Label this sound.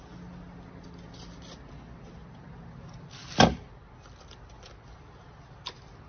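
scissors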